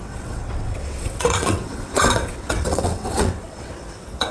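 A handful of metal clinks and knocks as a stainless-steel pressure cooker's lid is fitted onto the pot of boiling rice, the loudest about two seconds in.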